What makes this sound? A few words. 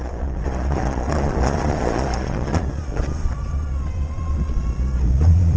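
plow truck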